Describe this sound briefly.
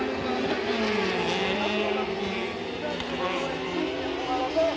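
Several kart cross buggies' motorcycle engines racing on a dirt track, revving hard with pitch rising and falling through gear changes as they pass.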